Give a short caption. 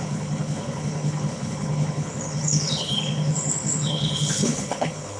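Electric potter's wheel running with a steady, evenly pulsing low hum, a bowl turning on it for trimming.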